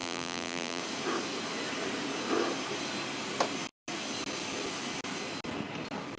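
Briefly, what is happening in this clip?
Steady rushing noise of aircraft engines running.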